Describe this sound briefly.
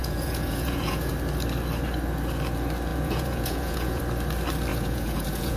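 Someone biting into and chewing a freshly fried, breaded coxinha.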